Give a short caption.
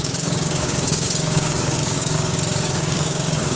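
Outrigger boat's engine running steadily under way, with the hiss of water and spray over the hull and a few sharp knocks scattered through.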